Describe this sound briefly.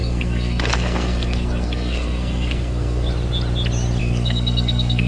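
Red-winged blackbirds calling in many short chirps.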